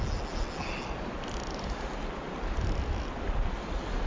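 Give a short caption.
Steady rush of a fast, riffled river current, with gusts of wind buffeting the microphone as low rumbles.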